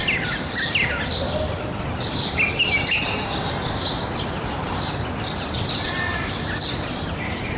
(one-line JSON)
{"title": "Ramat Gan, Israel - Morning birds", "date": "2016-03-19 08:54:00", "latitude": "32.06", "longitude": "34.83", "altitude": "56", "timezone": "Asia/Jerusalem"}